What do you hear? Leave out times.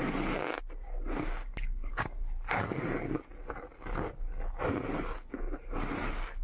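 Close-miked crunching and chewing of frozen shaved ice. The loud crunches come one after another with short breaks between them.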